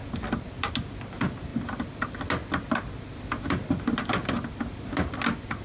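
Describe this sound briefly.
Push buttons on a Beko WM74165W washing machine's control panel clicking, pressed one after another as the temperature, spin and option settings are stepped through.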